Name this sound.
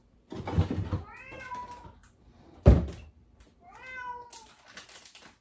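cat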